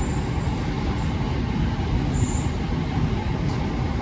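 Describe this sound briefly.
Freight train of VTG JNA open box wagons running past close by: a steady rumble of wagon wheels on the rails.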